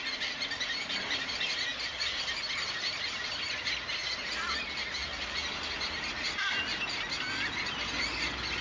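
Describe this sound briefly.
A dense, continuous chorus of many birds chirping and squealing together, with three louder, sharp calls standing out.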